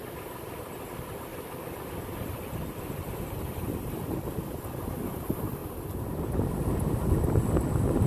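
Toyota 4Runner driving on a paved road, heard from inside the cabin: steady engine and road noise, growing a little louder near the end.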